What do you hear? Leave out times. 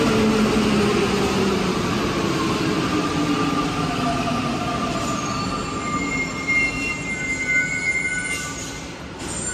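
A rubber-tyred Santiago Metro Line 1 train slowing to a stop.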